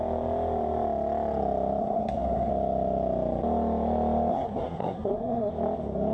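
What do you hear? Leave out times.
ATV engine running hard on a trail. Its pitch dips and climbs back several times as the throttle is eased off and opened again.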